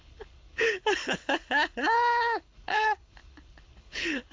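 A person's wordless, high-pitched vocal whining: a few short sounds, one long held whine about two seconds in, then more short ones near the end. It is an exasperated reaction to clumsy wording.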